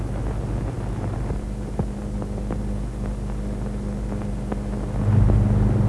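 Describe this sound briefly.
Steady low hum and hiss of an old film soundtrack.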